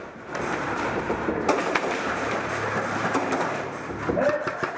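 Airsoft guns firing during an indoor close-quarters game: rapid, irregular runs of sharp clicking shots, with indistinct voices under them.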